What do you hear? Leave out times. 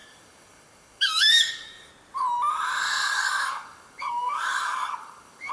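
Recorded tawny owl calls played back.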